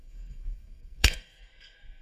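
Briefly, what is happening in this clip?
Mechanical clicks and clacks of a Winchester SX3 12-gauge semi-automatic shotgun being handled. There are a few sharp louder cracks.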